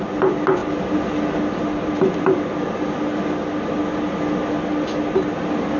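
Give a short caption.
Chinese cleaver chopping spring greens on a wooden chopping block.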